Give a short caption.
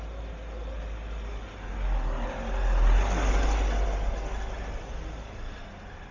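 A motor vehicle's engine running close by.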